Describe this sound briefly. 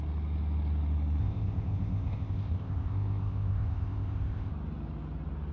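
Heavy engine running at a steady low drone.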